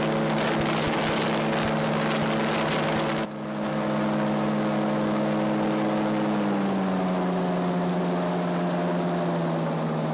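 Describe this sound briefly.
RAF 2000 GTX SE gyroplane's engine and pusher propeller droning steadily in flight, heard from inside the open cockpit.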